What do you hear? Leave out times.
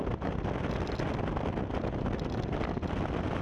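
Steady wind rumble on the microphone and tyre noise on asphalt from an electric scooter riding along at speed.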